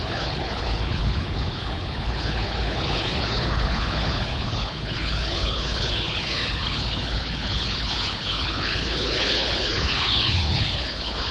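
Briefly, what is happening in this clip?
Boeing 777-200ER's twin Rolls-Royce Trent 895 turbofans running at low taxi power as the airliner rolls slowly toward the runway: a steady jet noise over a low rumble.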